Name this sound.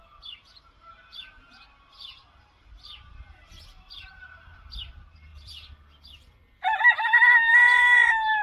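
rooster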